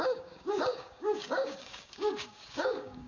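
Large shepherd dog barking repeatedly, about two barks a second.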